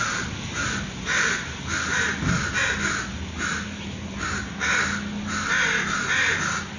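Several crows cawing over and over, short harsh calls coming about three a second and sometimes overlapping.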